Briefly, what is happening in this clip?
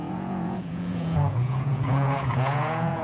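Group N Vauxhall Astra GSi rally car's four-cylinder engine revving hard at speed, the note climbing and dropping again and again through gear changes.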